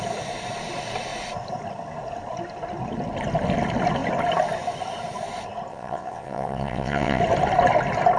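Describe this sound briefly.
Scuba regulator breathing underwater.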